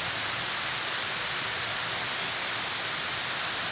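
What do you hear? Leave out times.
Steady rain falling in a thunderstorm: an even, unbroken hiss.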